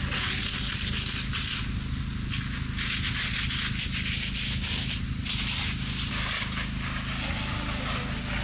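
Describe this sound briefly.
Pesticide spray from a hose-fed spray gun hissing and spattering into the leaves of a fruit tree.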